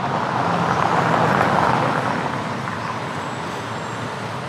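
A road vehicle passing by on the street: its noise swells about a second in and fades away after two seconds, over a low steady hum.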